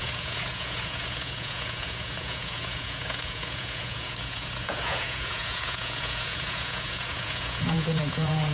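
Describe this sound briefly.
Shredded mushrooms and onions frying in a nonstick pan with a steady sizzle, a plastic spoon stirring and now and then scraping or tapping the pan.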